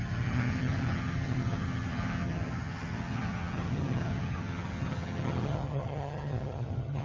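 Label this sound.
paramotor engine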